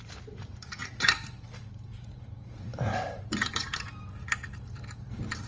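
Scattered light clicks and knocks from a small used Mitsubishi engine being handled and turned over, with one sharper knock about a second in and a brief scrape about three seconds in, over a faint low hum.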